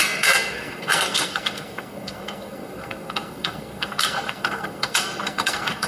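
A hand ratchet clicking in short bursts of rapid clicks as a Stover lock nut is run down onto a suspension bracket bolt, after a few louder metal clacks at the start.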